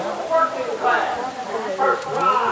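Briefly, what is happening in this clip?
Indistinct talking by people near the microphone, with no clear words.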